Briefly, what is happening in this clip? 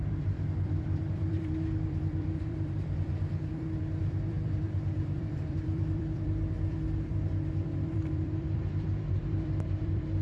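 A wellboat's diesel engines and propulsion running steadily at close range as the ship manoeuvres off the berth: a deep, even drone with a steady hum above it that fades in and out.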